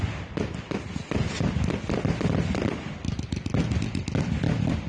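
Multi-shot consumer firework cake firing a rapid barrage: irregular bangs and crackling bursts, several a second.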